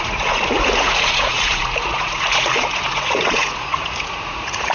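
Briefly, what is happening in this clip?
Shallow muddy water splashing and sloshing as children wade and grope in the mud with their hands for freshwater mussels, in scattered irregular splashes.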